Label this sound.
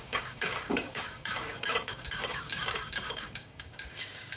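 cutlery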